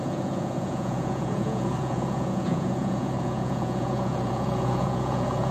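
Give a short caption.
Diesel engines of a JCB backhoe loader and a Swaraj 744 FE tractor running steadily while the backhoe arm works. The engine note stays even.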